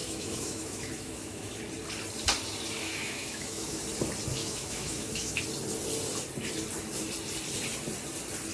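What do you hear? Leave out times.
Tap water running steadily into a bath, with occasional splashes and small knocks.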